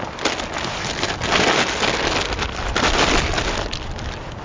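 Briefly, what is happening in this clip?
Plastic pouch crinkling and rustling as it is handled and opened.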